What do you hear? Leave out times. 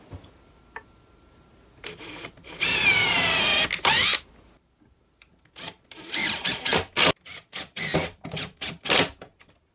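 Hand assembly of a wooden frame: scattered knocks and clicks of wooden parts and bolts being handled and fitted.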